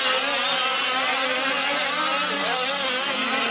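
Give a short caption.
Several 1/5-scale gas RC trucks' small two-stroke engines buzzing and revving together, their pitches overlapping and rising and falling as the trucks race and corner.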